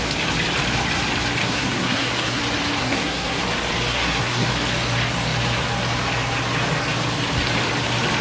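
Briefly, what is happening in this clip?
Pool water feature: water spilling from a raised wall into a swimming pool, a steady splashing rush, with a faint low hum underneath.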